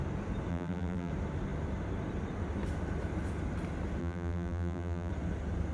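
Steady low rumble of distant jet aircraft engines, with aircraft taxiing and landing across the airport.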